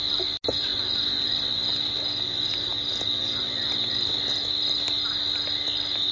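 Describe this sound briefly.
Night chorus of crickets trilling steadily on one high pitch, under a faint steady low hum.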